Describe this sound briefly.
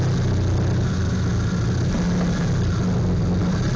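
Motorcycle engine running at low speed, its pitch rising and falling as the rider opens and closes the throttle.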